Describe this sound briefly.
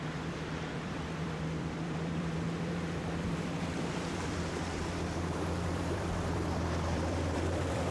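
Mercedes-Benz G-Class SUV wading through deep water: a steady engine hum under the rush of water pushed ahead of the body, growing louder as it approaches.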